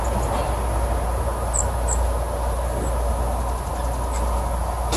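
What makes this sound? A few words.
chickadee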